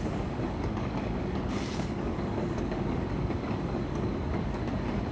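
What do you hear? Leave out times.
Electric train running on the tracks, with steady rolling rumble.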